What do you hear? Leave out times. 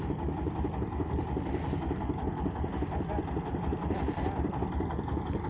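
A boat engine running steadily close by, a fast, even chugging that doesn't change in speed.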